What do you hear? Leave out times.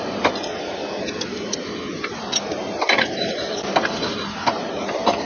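Scattered small metal clicks and clinks as a hand crank is fitted onto a shaft of a DoAll milling machine's gearbox and turned.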